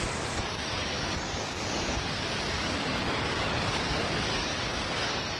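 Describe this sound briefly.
Steady shortwave radio hiss from an SDR receiver's audio output, tuned to about 2.8 MHz with no signal coming through.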